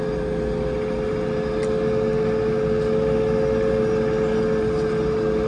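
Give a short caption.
Compact Merlo telehandler engine running steadily under light load while driving slowly, heard from inside the cab, with a steady hum and a high steady whine over it.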